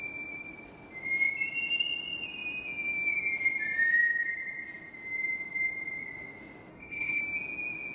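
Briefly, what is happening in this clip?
A person whistling.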